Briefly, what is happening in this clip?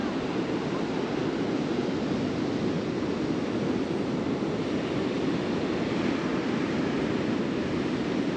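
Steady rush of ocean surf breaking on the beach, with wind on the microphone.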